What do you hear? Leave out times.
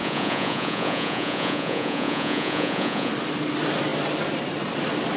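Silicon steel slitting line running: a steady machinery noise with a faint low hum.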